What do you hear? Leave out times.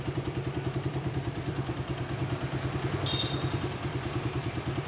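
Suzuki Satria FU 150's single-cylinder four-stroke engine idling steadily through an aftermarket exhaust, running smooth after an engine rebuild.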